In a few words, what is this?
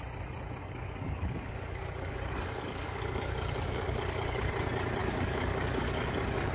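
truck engine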